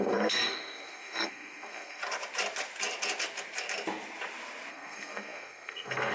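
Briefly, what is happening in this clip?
Metal clinking and clanking as octagonal steel plates are fitted against a lathe chuck and a washer and nut are put on and tightened with a wrench.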